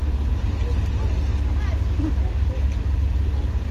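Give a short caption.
Steady low rumble of idling vehicle engines and street traffic, with indistinct voices in the background.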